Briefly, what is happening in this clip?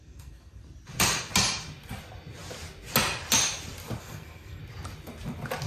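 Hard knocks and clatter of kitchen work.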